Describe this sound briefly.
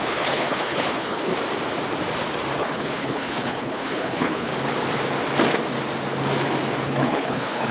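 Outboard engines of center-console boats running at speed through rough water, heard as a steady hum over wind and surf noise.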